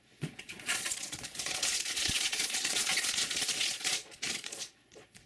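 The foil wrapper of a Topps Match Attax booster pack crinkling and tearing as it is opened by hand, a dense crackle lasting about three seconds. Softer clicks of cards being handled follow near the end.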